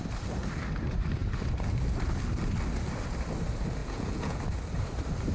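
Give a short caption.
Wind buffeting a GoPro Hero 6 microphone as a skier runs downhill, a steady low rumble that swells unevenly, with the skis hissing and scraping over packed snow.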